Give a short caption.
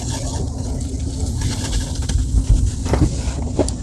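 Hands rubbing a gritty foot scrub of coffee grounds, lime juice and baking soda over bare feet and heels.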